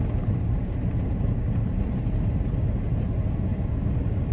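Steady low rumble of a vehicle's engine and tires on the road, heard from inside its cab while driving.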